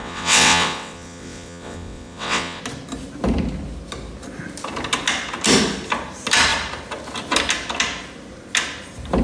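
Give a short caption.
About a dozen irregular knocks and clicks, some with a dull low thump under them.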